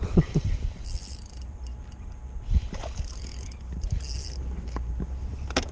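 Spinning reel cranked in short bursts with a fish on the line, its gears whirring during each turn of the handle; two sharp knocks near the end, the second the loudest sound.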